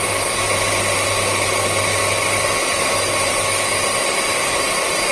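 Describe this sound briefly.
Wadfow 920 W belt sander (76 × 533 mm belt) running with no load at a constant speed, a steady motor whine.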